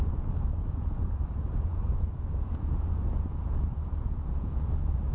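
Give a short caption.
Nissan 350Z's 3.5-litre V6 running at a steady, moderate pace, under a low drone of tyre and road noise from a rough concrete road.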